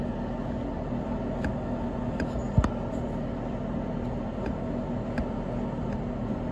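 A steady low hum in a small room, with a few faint, light clicks of small metal engine parts being handled.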